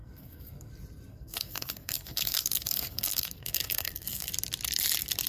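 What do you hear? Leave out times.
A foil trading-card pack wrapper being torn open and crinkled by hand.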